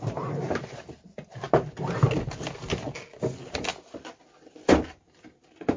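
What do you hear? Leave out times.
Cardboard and plastic toy packaging being handled and opened: irregular rustling and scraping as a plastic tray slides out of a cardboard window box.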